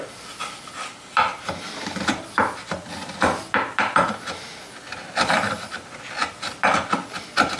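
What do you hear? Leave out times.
Hand gouge scraping out the hollow of a wooden spoon bowl, a run of short, irregular scraping strokes on the wood.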